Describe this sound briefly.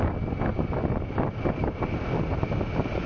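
Motorcycle riding at about 40 km/h: the engine runs with a steady low hum under heavy wind buffeting on the microphone.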